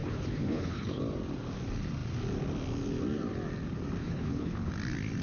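Yamaha 250 two-stroke dirt bike engine revving up and down as it is ridden, heard from a camera mounted on the bike.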